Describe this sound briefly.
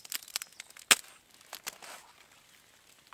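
Small songbirds singing short descending phrases.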